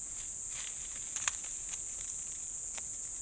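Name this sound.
insect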